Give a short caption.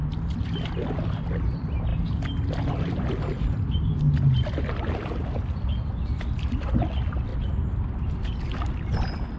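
Old Town Discovery 174 canoe being paddled: paddle strokes in the water with drips and splashes over a steady low rumble.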